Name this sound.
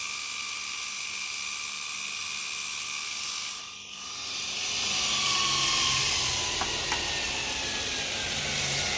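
belt sander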